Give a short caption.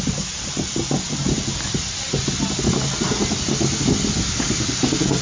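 Ivatt Class 2MT steam tank locomotive moving slowly with its cylinder drain cocks open: a steady hiss of escaping steam.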